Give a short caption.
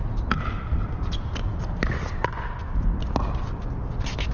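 Pickleball rally.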